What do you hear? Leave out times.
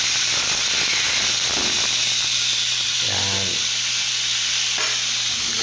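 Beef steaks sizzling steadily as they fry in a non-stick pan, with occasional small clicks and scrapes of a fork turning them against the pan.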